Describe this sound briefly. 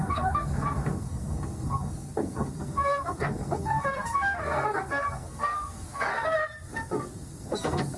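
Small narrow-gauge steam locomotive coasting with the regulator shut, heard from the footplate.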